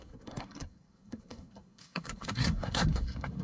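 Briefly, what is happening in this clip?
A run of clicks and knocks from handling the unit.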